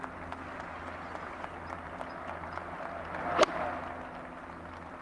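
A golf club strikes a ball out of a sand bunker with one sharp crack about three and a half seconds in, over a steady wash of gallery crowd noise that swells around the shot and then fades.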